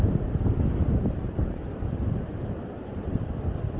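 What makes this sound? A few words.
wind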